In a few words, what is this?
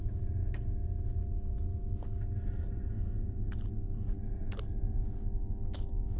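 chewing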